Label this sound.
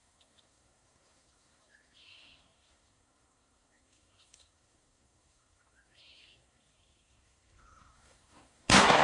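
shotgun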